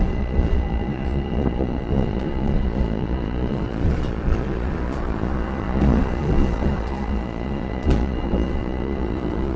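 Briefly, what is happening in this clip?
Hong Kong double-decker electric tram running along its street track: a steady heavy rumble with scattered clicks and knocks from the wheels and car body.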